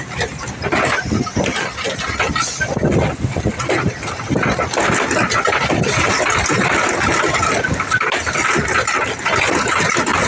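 Truck engine running while riding in the open cargo bed over a rough dirt road, with dense rattling and knocking throughout.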